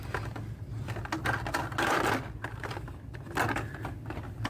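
Hot Wheels blister-carded cars being pushed and flipped through on metal store pegs: scattered light clicks and plastic-and-cardboard rustling, with a louder rustle about two seconds in and another near three and a half seconds.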